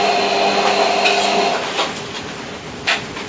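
Light plastic clicks and taps from a replacement keyboard being handled and fitted onto an Asus Eee PC netbook's chassis, the sharpest click about three seconds in. A faint steady hum underneath fades out about halfway through.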